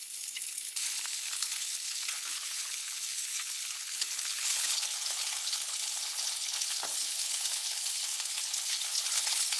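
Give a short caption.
Starch-coated tofu slices wrapped with strips of laver pan-frying in oil: a steady sizzle that starts suddenly as the pieces go into the hot pan, with a few faint clicks.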